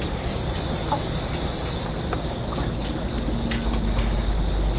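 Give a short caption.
Crickets trilling in one unbroken, steady high-pitched drone.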